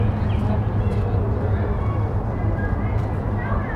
Roswell Rd, Marietta, GA, USA - East Cobb Park Ambience
A recording of a busy park captured from a set of benches. This was one of the nicest days we've had in weeks, so both children and adults took the opportunity to get some fresh air and enjoy the sun. There's a playground right in front of where the recorder was positioned, and you can hear people shuffling along the path to the left of the recorder. Recording taken with Tascam dr-100mkiii and dead cat.